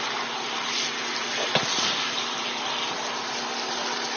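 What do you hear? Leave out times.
Spice paste with whisked yogurt sizzling steadily in hot mustard oil in a wok, stirred with a metal slotted spatula as the masala is fried down until the oil separates.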